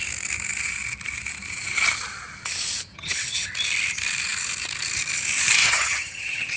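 Small wind-up toy truck's clockwork gear motor whirring steadily as it runs along plastic toy track, with a brief break about three seconds in.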